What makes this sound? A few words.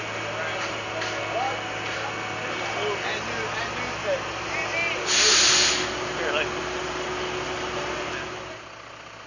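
paving machinery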